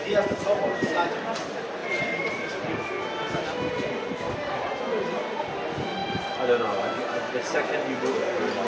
Frederick Gardens, Brighton, UK - Coffee